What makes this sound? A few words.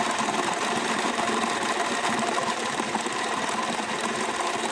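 sewing machine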